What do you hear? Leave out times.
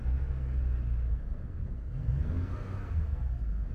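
A motor vehicle's engine running close by, heard with a low rumble.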